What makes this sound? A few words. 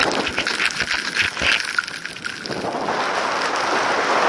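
wind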